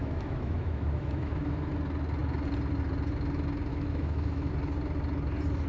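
Scania OmniCity single-deck bus's rear-mounted diesel engine and driveline running steadily, heard from inside the passenger saloon as a low rumble with a steady hum over it.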